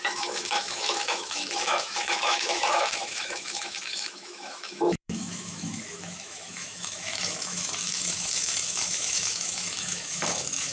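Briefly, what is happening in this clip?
Chopped onions, capsicum and green chillies sizzling in hot oil in a nonstick frying pan, a steady hiss with scattered crackles and clicks.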